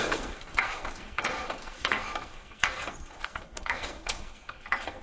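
CAT 3-ton off-road floor jack being pumped by its long handle to lift a truck, with repeated metal clanks and creaks at each stroke.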